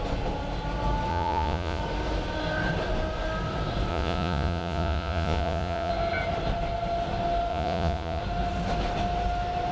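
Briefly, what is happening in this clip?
Kintetsu Utsube Line train's nose-suspended (tsurikake) traction motors whining over a low running rumble.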